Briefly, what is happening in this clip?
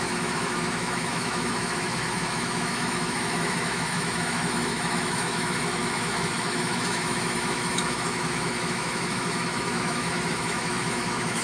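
Engine of a truck-mounted crane running steadily to power a hydraulic earth auger.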